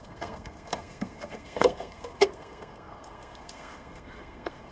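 Scattered clicks and knocks of an Audi Q7's plastic air intake parts being unclipped and handled by hand, loudest about one and a half and two seconds in, then only faint background.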